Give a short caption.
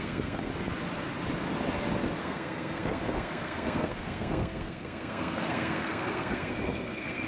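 Iarnród Éireann diesel passenger train passing over a level crossing.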